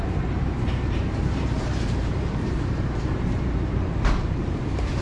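Steady low rumbling background noise of a supermarket aisle, with one sharp knock a little over four seconds in.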